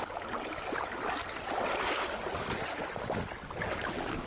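Shallow creek water splashing and sloshing close by, in small irregular splashes, as a wading angler reaches down to handle a hooked pike.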